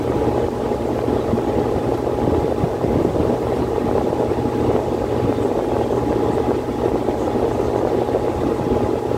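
Miller E2 series furnace running in heating mode: a steady rushing hum with a faint, steady whine over it.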